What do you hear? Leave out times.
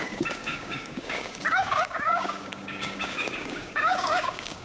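Wild turkeys gobbling close by.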